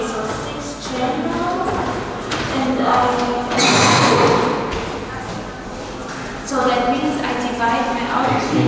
SEAM Werkstattstudio, concert pause, foyer ambience, students talking
(Sony PCM D50)